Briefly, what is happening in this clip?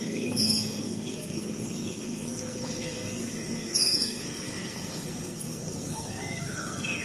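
Insects droning steadily at a high pitch, with birds whistling and chirping at intervals.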